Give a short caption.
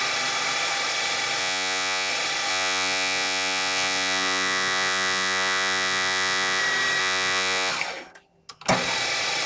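Metal lathe running with a steady whine as the cutting tool faces and turns a steel pulley blank, throwing stringy chips.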